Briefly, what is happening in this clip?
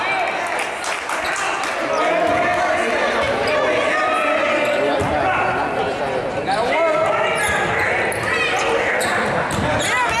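Basketball being dribbled on a hardwood gym floor, with the voices of spectators and players going on throughout in a large, echoing hall.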